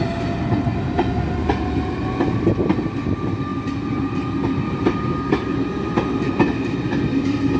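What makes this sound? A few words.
train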